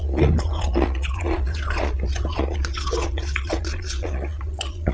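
Close-up crunching and chewing of Doritos tortilla chips dipped in ranch, a run of irregular crisp crunches.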